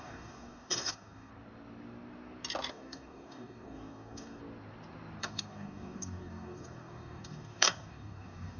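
An eating utensil tapping and scraping against a small frying pan while eating, with sharp clinks about once a second, the loudest about eight seconds in.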